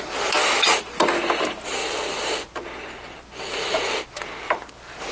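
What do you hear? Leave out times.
Pliers and a steel retaining C-clip clicking against the parking-brake cable end and its bracket as the clip is pressed toward its groove.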